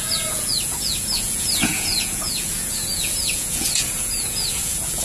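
Small birds chirping in a quick, steady series of short, high, falling chirps. Sharp clicks come near the start, about one and a half seconds in and about three and a half seconds in.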